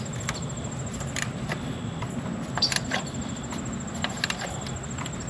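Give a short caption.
Irregular clicks and light scrapes of a hand tool on metal as the ignition coil hold-down bolts are tightened in a car engine bay, over a steady high insect drone.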